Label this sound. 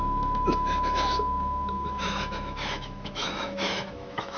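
breathing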